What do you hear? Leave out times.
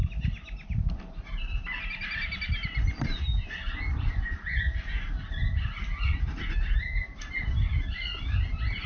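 Small birds chirping and twittering continuously.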